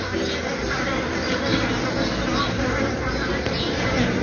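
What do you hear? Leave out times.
Continuous buzzing of mandaçaia (Melipona mandacaia) stingless bee drones flying close around a queen on the ground, drawn by her scent to mate with her. The hum wavers in pitch and level as the bees pass nearer and farther.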